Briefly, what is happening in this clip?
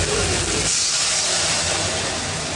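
Onion and spice masala sizzling in a hot metal kadai.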